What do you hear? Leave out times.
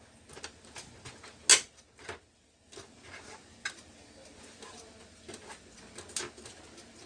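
Irregular clicks and knocks of hands handling and working the plastic housing of an Epson L1300 printer during disassembly.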